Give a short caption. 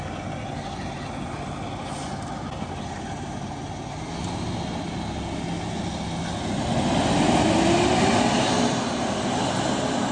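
Heavy tow truck's 605 Cummins diesel engine running at low revs as the truck moves off slowly, with a few brief sharp hissing sounds in between.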